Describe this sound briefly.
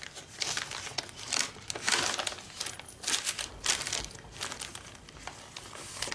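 Paper rustling and crinkling as handmade journal pages, paper tags and ephemera are handled and turned, in a string of irregular rustles.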